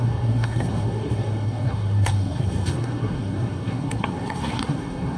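Small 4-inch speaker drivers being handled and turned over, their pressed-metal frames and magnets giving a few sharp clicks and taps. A low steady hum underneath fades out partway through.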